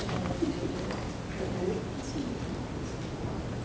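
Indistinct low murmur of several people talking quietly among themselves across a room, with no single voice clear.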